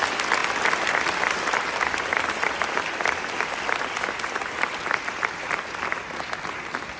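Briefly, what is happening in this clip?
Audience applauding.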